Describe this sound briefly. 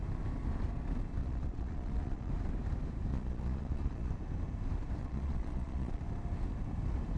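Steady wind rush over the microphone of a motorcycle riding at road speed, with the KTM 790 Adventure's LC8c 799cc parallel-twin engine running beneath it.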